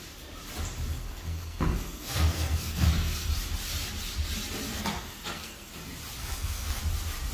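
Sponge scrubbing a shower surface in repeated rubbing strokes, louder from about two seconds in.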